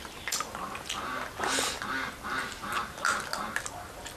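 Intermittent wet clicks and smacks of chewing and biting into salted duck, with a short breathy rush of noise just under two seconds in and one sharper click about three seconds in.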